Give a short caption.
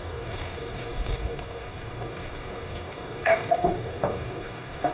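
A pan of chicken curry with freshly added water simmering faintly over a gas burner.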